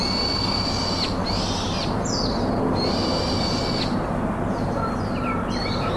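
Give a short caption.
Birds calling.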